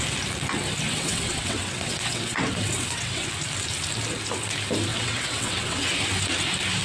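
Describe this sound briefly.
Sliced garlic and shallots sizzling in a little oil in a wok, stirred with a spatula.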